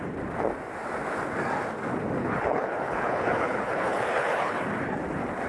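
Steady rush of wind on a helmet camera's microphone during a downhill ski run on groomed corduroy, mixed with the hiss of skis sliding on the snow.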